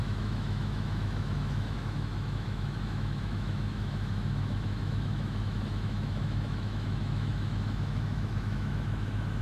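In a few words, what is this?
excavator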